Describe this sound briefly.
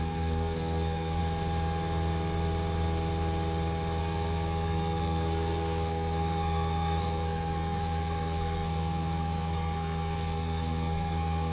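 Cessna 172SP's four-cylinder Lycoming engine and propeller running steadily at takeoff power, heard from inside the cockpit as the plane rolls off the runway and climbs out.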